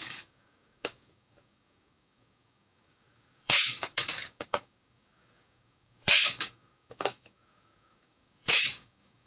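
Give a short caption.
Flush cutters snipping and cracking off plastic tabs inside a clear blaster shell: four loud, sharp snaps spread over the stretch, with small clicks and ticks of the cutters and plastic in between.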